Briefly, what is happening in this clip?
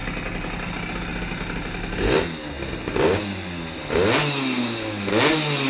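Simson moped's single-cylinder two-stroke engine, tuned with a Spawak 70 cc cylinder and a 16 mm Dellorto carburettor, idling.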